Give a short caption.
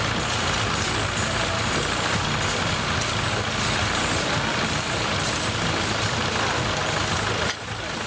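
The machinery driving a screw-cone log splitter on a saw bench runs steadily with a low hum.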